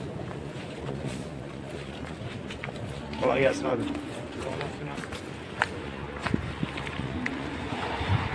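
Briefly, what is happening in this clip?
Outdoor walking ambience: a steady low rumble of wind and handling on the microphone.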